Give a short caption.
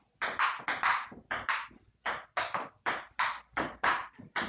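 Table tennis rally.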